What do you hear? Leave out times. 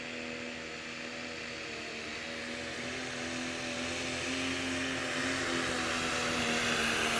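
Pro Stock pulling tractor's turbocharged diesel engine running flat out at a steady, unchanging pitch under full load as it drags the weight-transfer sled. It gets steadily louder.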